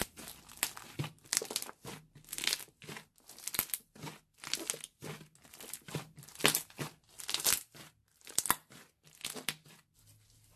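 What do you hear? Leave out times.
Green fluffy slime with small beads mixed in, being kneaded, squeezed and pulled apart by hand.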